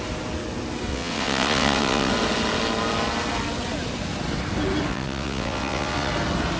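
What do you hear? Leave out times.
Multirotor agricultural spraying drone in flight, its rotors giving a steady buzzing drone with a hum of several tones.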